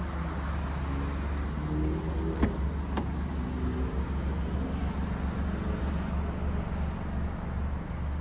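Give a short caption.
The Alfa Romeo Stelvio Quadrifoglio's 2.9-litre twin-turbo V6 idling steadily.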